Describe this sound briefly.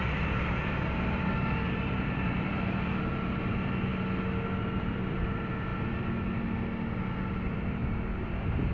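Flatbed tow truck's engine running steadily with its hydraulics working as the bed lowers a disabled car.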